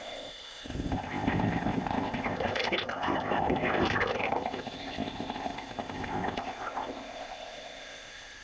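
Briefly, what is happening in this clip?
Underwater breathing through a scuba regulator, recorded through a camera housing: three loud rushes of exhaled bubbles, with quieter breathing sounds in between, in a slow breath rhythm.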